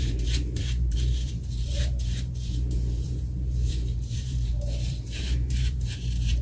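Fingers rubbing curling mousse into the roots of braided hair: faint, irregular rustling strokes over a steady low hum.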